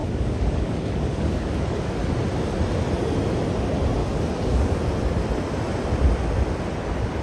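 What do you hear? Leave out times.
Surf breaking and washing up a sandy beach, a steady rush of waves, with wind gusting on the microphone in low rumbles.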